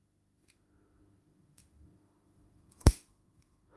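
Hand wire cutters snipping through the insulation of a scrap wire to strip its other end: a couple of faint ticks, then one sharp snip about three seconds in.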